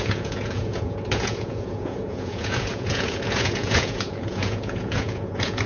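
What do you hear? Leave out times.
Kitchen handling noises.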